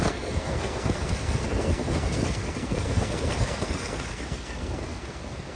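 Niagara's American Falls and the churning river below it: a loud, steady rush of falling and surging water, with strong wind buffeting the microphone.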